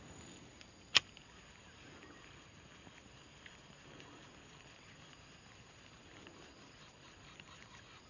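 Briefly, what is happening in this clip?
Baitcasting reel being worked.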